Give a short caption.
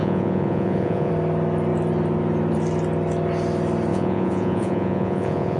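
Steady mechanical hum made of several held tones, with three short, light clicks spread through it, as of a spoon knocking while stuffing is pushed into a whole raw chicken.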